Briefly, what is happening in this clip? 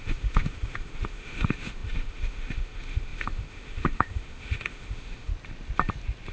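Mountain bike rolling fast over a rough dirt forest trail: a steady low rumble from the tyres and wind on the microphone, with frequent irregular sharp clacks and knocks as the chain and frame rattle over bumps.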